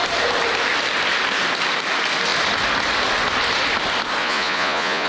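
Audience applauding, steady dense clapping from a seated crowd.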